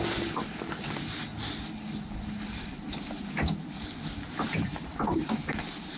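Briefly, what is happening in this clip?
Small waves lapping and slapping against the hull of a drifting fishing boat, irregular and faint, with a few light knocks.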